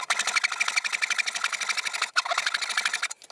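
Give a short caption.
Hand saw cutting off the protruding ends of the pine back boards along the chest's top edge: a series of rasping strokes with short pauses between them.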